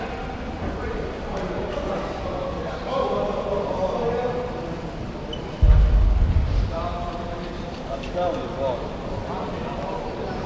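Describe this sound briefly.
Indistinct chatter of men's voices in a gym.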